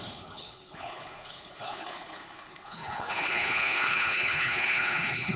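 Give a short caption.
Basketball dribbled on a wooden gym court, with players' and spectators' voices echoing in the hall.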